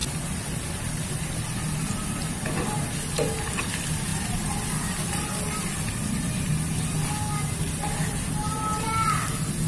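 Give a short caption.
Corn fritters frying in hot oil in a pan, sizzling and crackling loudly.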